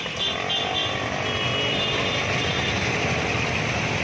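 Steady traffic noise: vehicle engines running, without sudden changes.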